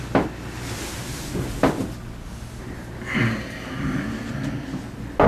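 Someone moving about in a small bathroom: a few light knocks and clothing rustle, then a loud thump near the end as he sits down on the toilet.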